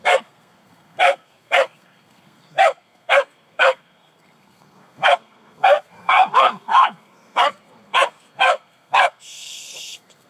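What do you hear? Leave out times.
Dogs barking in short, sharp yaps during tug-of-war play over a stick, in quick runs of two to six with pauses between.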